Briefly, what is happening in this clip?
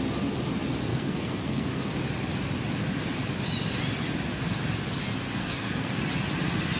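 Outdoor ambience: repeated short bursts of rapid, high-pitched chirping over a steady background hiss.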